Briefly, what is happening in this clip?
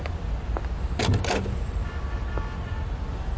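A door being handled and shut.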